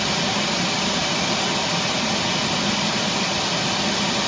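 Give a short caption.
Squirrel-cage blower of a 27-year-old HVAC system running at full speed with a steady rush of air, its motor now spinning up properly on a replacement run capacitor after a bad capacitor had left it humming without turning.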